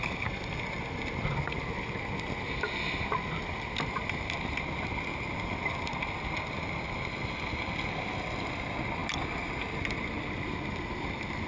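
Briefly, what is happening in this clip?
Underwater ambience picked up by a hand-held camera near a coral reef.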